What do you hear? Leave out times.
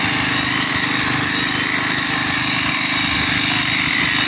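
Motorised portable rail grinder running steadily, its abrasive wheel grinding the head of a steel rail. It gives a low motor hum under a wavering high whine.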